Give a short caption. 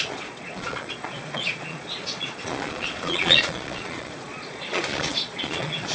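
Caged budgerigars fluttering their wings, with short chirps and sharp little clicks scattered irregularly throughout.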